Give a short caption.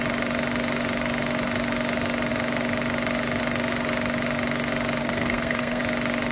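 A film projector running: a steady mechanical clatter with a constant hum, unchanging throughout.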